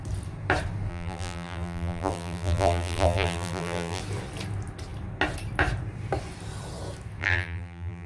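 Wooden spatula stirring and scraping a thick tauchu and bell-pepper sauce around a wok: irregular scrapes and light taps, a sharper one about seven and a half seconds in, over a low steady hum.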